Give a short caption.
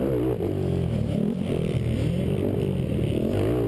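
Honda race quad's engine revving hard and dropping off again and again as the rider accelerates out of turns and backs off into them, heard close up from the rider's helmet camera.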